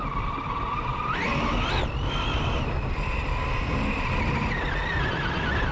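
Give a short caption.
Electric motor and gear whine of a radio-controlled truck, heard from a camera mounted on the truck, gliding up and down in pitch with the throttle.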